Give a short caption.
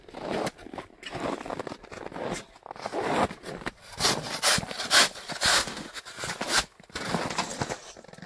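Snow crunching: footsteps through deep snow.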